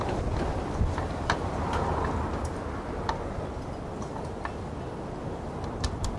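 Hand screwdriver driving screws through a metal mounting bracket into an overhead beam: faint, irregular clicks and ticks as the screw and bracket are turned, over a quiet low background.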